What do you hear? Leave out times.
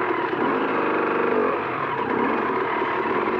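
Enduro dirt bike engine revving, its pitch repeatedly rising and falling as the throttle is worked.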